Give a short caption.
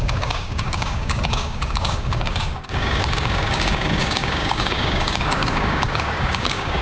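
Horse's hooves clip-clopping on an asphalt road as it moves ahead at a steady pace, over a low steady rumble.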